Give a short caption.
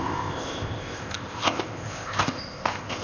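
Eating and handling sounds.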